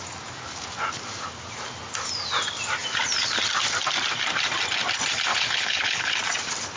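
Woodpecker calling: two short descending squeals about one and a half seconds in, then a fast chattering series of about ten notes a second lasting some three seconds.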